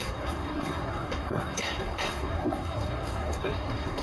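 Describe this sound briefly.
A metal fork and spoon clinking and scraping against a glass mixing bowl as a sticky mash of banana and ground rolled oats is stirred. The clinks are irregular and sharp, some with a brief ringing.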